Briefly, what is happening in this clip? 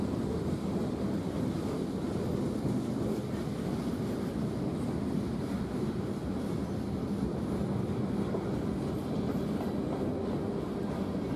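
BNSF freight train's cars rolling past: a loud, steady rumble of steel wheels on the rails.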